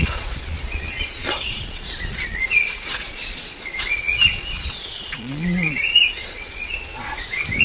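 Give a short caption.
Tropical forest ambience: a steady high-pitched insect drone.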